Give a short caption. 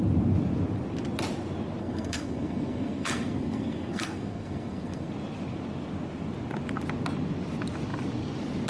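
Sharp, separate clicks, about seven spread unevenly over a low steady background: the Tomb guards' metal-tapped heels striking the stone plaza as they march and halt.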